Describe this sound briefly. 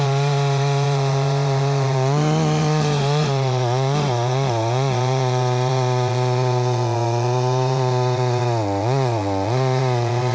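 Stihl 044 two-stroke chainsaw running at high revs, cutting through a large fallen tree trunk, its pitch wavering slightly as it works.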